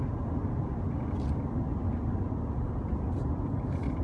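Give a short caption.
Steady low rumble of a car driving on a highway, heard from inside the cabin: tyre and road noise with a low engine hum.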